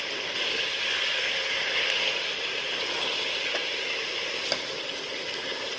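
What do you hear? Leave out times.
Chicken pieces frying in oil in a metal pan, a steady sizzle throughout.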